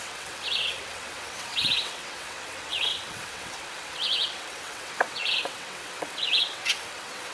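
A songbird repeating a short high call of a few rapid notes, about once a second, seven times.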